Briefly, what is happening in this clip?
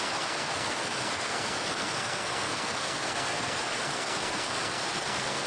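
Water of a multi-tiered cascading waterfall rushing and splashing over rock ledges, a steady even rush.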